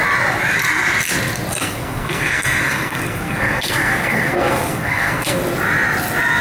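Fingers mixing rice and curry on a stainless steel plate: soft wet squishing with several sharp clicks of fingers against the plate. Behind it come repeated short harsh calls.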